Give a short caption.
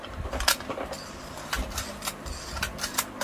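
Handling noise from a small hand-held cigarette-making machine: a string of irregular sharp clicks and rattles as it is turned over and worked by hand.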